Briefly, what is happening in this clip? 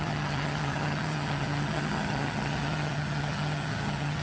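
Kohler Command Pro 27 hp V-twin gas engine of a Boxer Brute 427 mini skid steer running steadily at working speed.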